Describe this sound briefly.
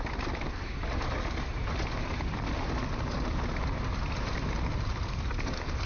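Wind buffeting the camera microphone at speed, over the continuous clatter of a 2018 Santa Cruz V10 downhill mountain bike rattling over dirt and rocks: tyres on the trail, chain and frame knocking.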